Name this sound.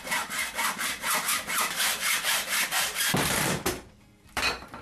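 hacksaw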